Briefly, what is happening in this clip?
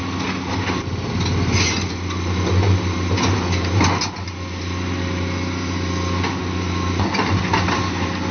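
Komatsu crawler excavator running steadily under load while its hydraulic breaker hammers rock.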